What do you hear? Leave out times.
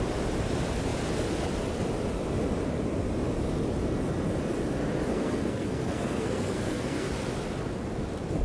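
Ocean surf breaking and washing around, a steady rushing noise that swells and eases as the waves come in.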